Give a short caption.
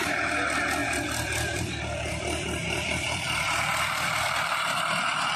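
Mahindra Arjun 555 tractor's four-cylinder diesel engine running under load while hauling a loaded tipping trolley.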